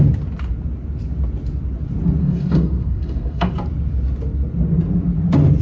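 Two sharp knocks about five seconds apart, with lighter clicks and handling noises between them, from a bedside cabinet's drawers and door being opened and shut.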